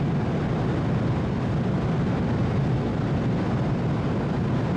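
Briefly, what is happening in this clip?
Steady, unbroken low drone of the car ferry Lavender's machinery and ventilation on its enclosed vehicle deck, the ship still under way as it comes alongside to berth.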